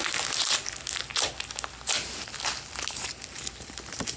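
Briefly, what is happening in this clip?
Glossy slime mixed with foam beads and sprinkles being squeezed, stretched and folded by hand: irregular sticky clicks, pops and crackles.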